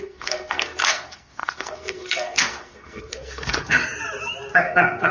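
Paper wrapping crinkling and tearing as it is pulled open by hand, in a run of sharp rustles that is loudest near the end.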